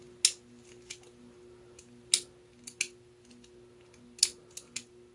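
Light metallic clicks and clacks from a removed door knob and its brass lock cylinder being handled and turned, about eight at uneven intervals.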